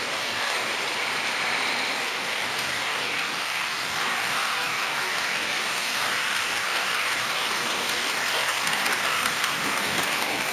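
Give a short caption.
HO scale model train rolling along its track with an on-board camera, a steady rushing rattle of small wheels on rail with scattered clicks over rail joints and turnouts.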